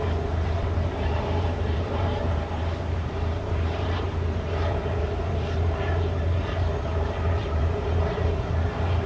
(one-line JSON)
{"title": "Cliff Cave Park, Oakville, Missouri, USA - Mississippi River Towboat", "date": "2022-02-21 14:34:00", "description": "Recording of towboat passing on Mississippi River.", "latitude": "38.46", "longitude": "-90.29", "altitude": "124", "timezone": "America/Chicago"}